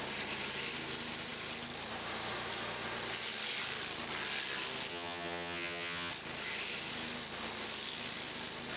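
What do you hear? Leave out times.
LASKI F500H stump grinder's engine running under load as its cutter wheel grinds into an ash stump, the sound uneven and broken by chip noise.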